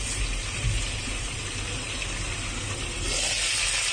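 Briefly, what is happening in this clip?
Marinated chicken pieces frying in oil and butter in a pan.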